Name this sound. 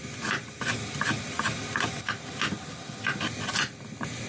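knife chopping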